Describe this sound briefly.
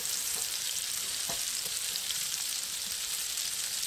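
Beef steak searing in hot fat in a black steel frying pan on a wood-burning tent stove: a steady frying sizzle.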